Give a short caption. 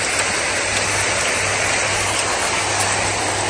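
Steady rush of churning water over a low, steady motor hum, as from a shrimp pond's paddlewheel aerator running.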